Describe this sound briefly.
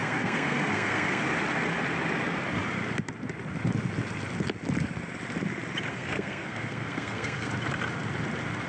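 A moped running along a road.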